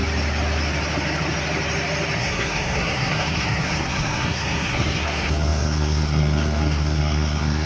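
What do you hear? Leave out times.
Cummins diesel generator engine running steadily at its governed 1500 rpm under electrical load, with its turbocharger working hot.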